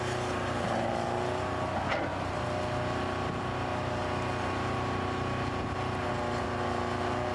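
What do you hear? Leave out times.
Bucyrus-Erie 20-H excavator's Detroit Diesel 4-71 two-stroke engine running steadily under load.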